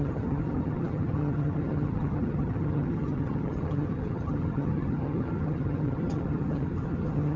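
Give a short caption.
Steady cabin noise of an Airbus A320neo in flight, heard from a window seat over the wing: a rumble of engine and airflow with a steady hum.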